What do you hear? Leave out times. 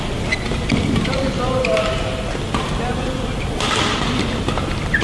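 A badminton rally.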